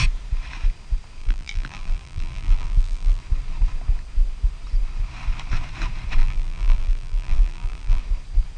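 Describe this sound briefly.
Rapid, irregular low thumping on the camera's microphone, with a few sharp clicks and rustles from handling.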